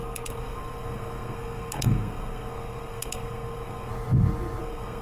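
Computer mouse clicking: a quick run of clicks near the start, then single crisp clicks about two and about three seconds in, each a sharp double tick. Under them runs a faint steady electrical hum, and there is a short low thump about four seconds in.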